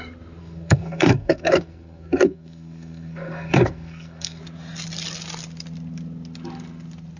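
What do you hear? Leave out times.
Glove box and storage compartments of a 2022 Chevrolet Silverado 1500 Trail Boss cab being opened and shut.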